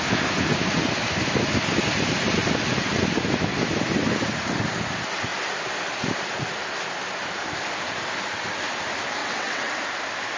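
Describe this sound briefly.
Heavy rain falling steadily, a dense, even hiss.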